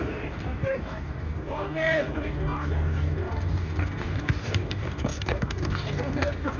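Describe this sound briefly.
People talking at a distance, with scattered sharp knocks.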